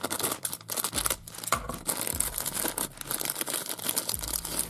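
Plastic toy packet crinkling as it is handled and torn open, a dense, irregular run of crackles.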